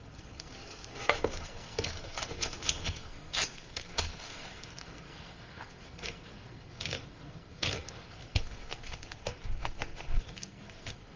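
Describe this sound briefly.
Knife filleting a tautog on a bamboo cutting board: irregular crackling and ticking as the blade cuts along the backbone and through the rib bones.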